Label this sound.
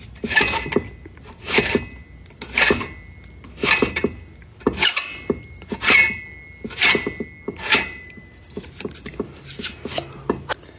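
valve seat cutter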